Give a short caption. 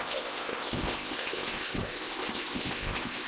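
Creek water flowing steadily over rocks, with short low thumps mixed in.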